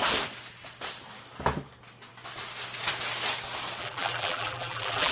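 Aluminum foil rustling as a sheet is pulled from the roll, with a sharp snap about one and a half seconds in, then crinkling repeatedly as it is pressed and crimped over a metal roasting pan.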